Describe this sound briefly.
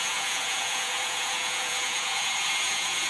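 Band sawmill running and sawing red meranti timber.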